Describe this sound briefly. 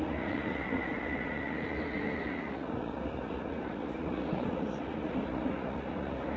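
Tram running along street track, heard from inside the cab.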